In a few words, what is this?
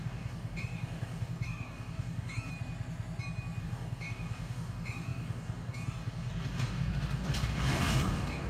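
locomotive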